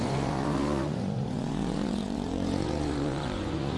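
Motorbike engine revving close by with a loud, unmuffled-sounding exhaust as it pulls away. Its pitch dips about a second in, then climbs and wavers with the throttle.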